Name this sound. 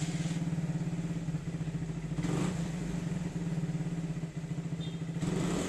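motorcycle engine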